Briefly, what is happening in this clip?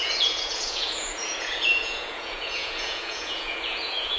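Small birds chirping and trilling in short, varied phrases, faint and on and off, over a light steady hiss.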